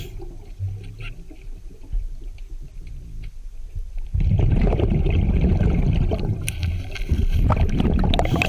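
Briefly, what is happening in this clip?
A diver breathing through a scuba regulator underwater: long rumbling bubble bursts as each breath is exhaled.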